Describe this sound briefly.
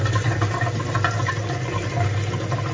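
Gasoline pouring steadily from a plastic gas can's spout into the plastic fuel tank of a Craftsman LT3000 riding mower, as the last of the can drains out.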